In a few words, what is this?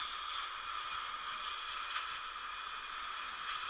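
air syringe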